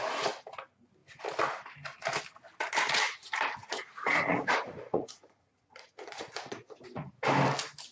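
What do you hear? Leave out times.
A sealed box of hockey trading cards being torn open and a card pack unwrapped by hand: irregular rustling, crackling and tearing of cardboard and wrapper.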